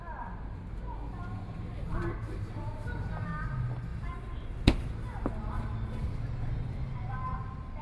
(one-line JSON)
{"title": "晴光市場, Taipei City - soundwalk", "date": "2014-02-10 15:22:00", "description": "Walking through the markets and bazaars, Clammy cloudy, Binaural recordings, Zoom H4n+ Soundman OKM II", "latitude": "25.06", "longitude": "121.52", "timezone": "Asia/Taipei"}